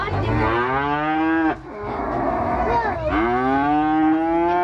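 Cattle mooing: two long calls, the second longer and holding a steady pitch.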